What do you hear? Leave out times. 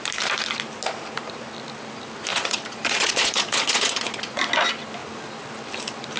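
Thin plastic packaging bag being handled and crinkled, in irregular clusters of crackling rustles with short pauses between.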